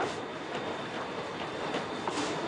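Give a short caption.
Steam-hauled passenger train, the JNR Class C11 tank locomotive C11 312 and its old coaches, rolling slowly past.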